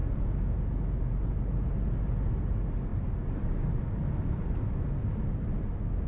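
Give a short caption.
Mercedes-Benz Actros 1851 truck's straight-six diesel running, a steady low drone of engine and driving noise.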